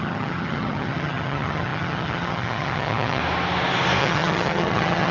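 Road traffic: a motor vehicle's engine hums steadily under a rush of tyre and road noise that swells about three and a half seconds in, as a car passes.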